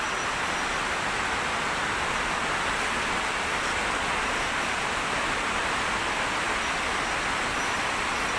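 Steady rush of a mountain stream tumbling over rocks.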